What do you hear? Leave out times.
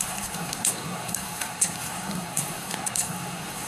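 Metal knitting needles clicking and ticking irregularly as stitches are knitted, over a faint steady low hum.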